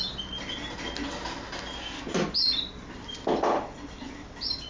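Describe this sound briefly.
Adhesive tape being pulled off the roll and torn, with several short rasping pulls.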